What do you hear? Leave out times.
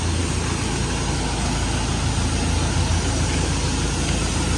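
Flatbed tow truck's engine running as it drives off with a car loaded on its deck: a steady low rumble.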